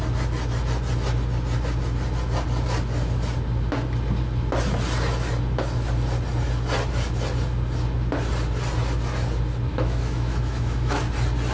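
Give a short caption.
Chalk scratching and tapping on a chalkboard as words are written, in short strokes with sharper taps here and there, over a steady low hum.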